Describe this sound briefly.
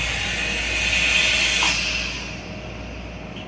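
Steady low hum inside a Metro-North M7 railcar's restroom. A few sharp clicks and several short hissing bursts sound over it.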